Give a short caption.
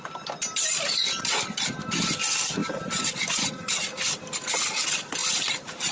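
Stiff brooms sweeping dry leaves and twigs across a concrete yard, in irregular scraping strokes with knocks and clatter as the debris is moved.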